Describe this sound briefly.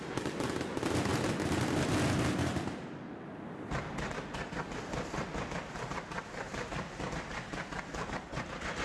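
Fireworks display: a dense, unbroken barrage of firework bangs and crackling from volleys of comets and stars.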